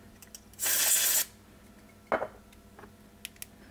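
A short blast of compressed air from a blow nozzle, about half a second long and starting about a second in, blowing dust off a car radio's CD mechanism. A single sharp click follows about a second later.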